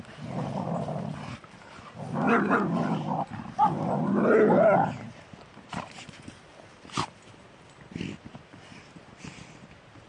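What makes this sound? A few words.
dog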